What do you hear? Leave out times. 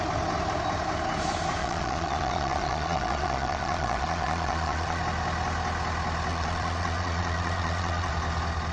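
Scania S520 truck's V8 diesel engine running steadily at low revs.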